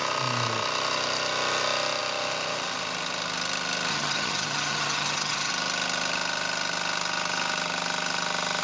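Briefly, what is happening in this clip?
Mamod SE2 toy live-steam engine, a single oscillating cylinder, running fast with a steady buzzing exhaust beat and steam hiss.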